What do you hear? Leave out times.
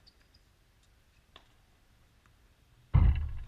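Pop tennis rally.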